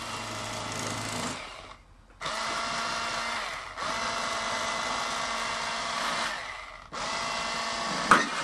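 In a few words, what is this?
electric knife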